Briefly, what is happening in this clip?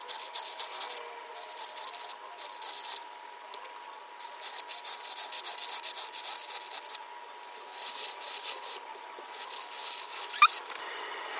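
Flex-nib pen scratching across paper in short strokes, one after another with brief pauses between.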